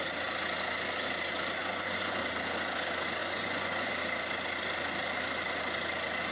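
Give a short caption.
Borewell drilling rig running steadily under load, its engine and drilling noise mixed with the rush of water and slurry blown up out of the bore: the bore has struck water, a flow the uploader puts at three inches.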